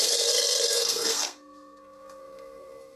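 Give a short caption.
Metalworking on a steel gas-cylinder shell: a cordless drill boring out spot welds.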